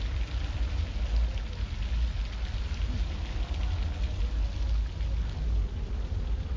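Wind buffeting a GoPro's microphone in uneven low gusts, over a steady hiss of city street noise.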